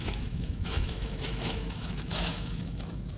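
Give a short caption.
Dry fallen leaves rustling and crunching in several short, scattered bursts.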